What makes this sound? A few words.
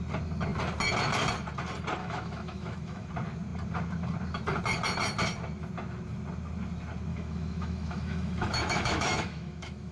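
hydraulic breaker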